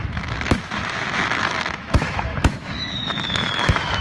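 Aerial fireworks bursting: five sharp bangs at uneven intervals over a steady hiss. About three seconds in, a long whistle falls slightly in pitch, with small crackles around it.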